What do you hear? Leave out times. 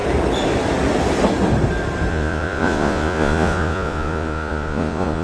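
R68 subway cars pulling into an underground station.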